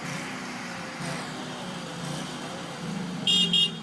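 Heavy construction equipment engine running steadily, with two short high-pitched horn toots in quick succession near the end.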